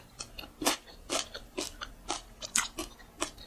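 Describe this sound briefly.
Close-miked chewing and crunching of fried dried anchovies (dilis) eaten with rice by hand, with many sharp, irregular crunches and wet mouth clicks.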